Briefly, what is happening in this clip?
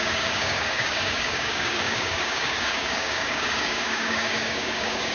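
An HO-scale model freight train led by a Rapido MLW M420W locomotive passing close by: a diesel engine sound, most likely from its sound decoder, over the rolling of the wheels on the track.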